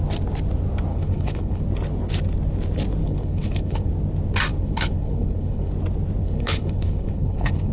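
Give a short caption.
Plastic courier mailer crinkling and rustling faintly as it is handled.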